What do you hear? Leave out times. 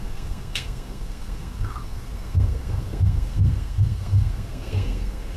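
Muffled mouth sounds as a bulb-shaped hard lollipop is forced into the mouth and worked back out.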